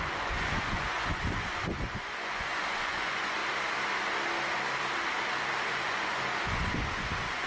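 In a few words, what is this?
room noise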